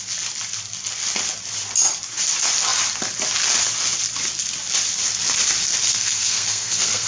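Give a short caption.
Plastic bubble wrap crinkling and crackling as it is cut with scissors and pulled off a boxed phone, with many sharp snaps.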